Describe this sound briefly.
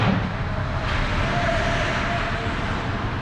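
On-ice hockey play picked up close to the net.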